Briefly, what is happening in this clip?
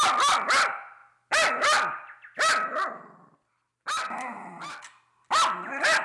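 Small dog barking in rapid, excited bursts, some with a growl, frustrated at a fake bird toy it keeps attacking.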